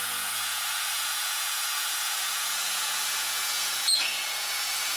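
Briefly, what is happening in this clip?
Handheld Bosch power tool running steadily as it cuts into rusty sheet steel.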